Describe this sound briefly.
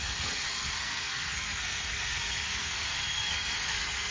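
Cordless drill spinning a rubber eraser wheel against an RV's fiberglass front mask, stripping the old 3M mask coating off the paint: a steady whirring grind that swells and eases as it is worked.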